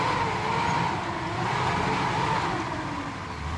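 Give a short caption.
4x4 off-road vehicle's engine running steadily while driving a rough trail, its pitch wavering slightly up and down.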